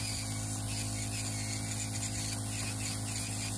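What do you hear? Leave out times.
Podiatrist's electric rotary nail drill with a burr grinding down a thick toenail to thin it. A steady motor whine runs throughout.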